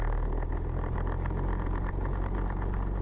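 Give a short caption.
Tillotson 225 single-cylinder four-stroke kart engine running at racing speed, its note rising on the straights and falling as the throttle is lifted for corners.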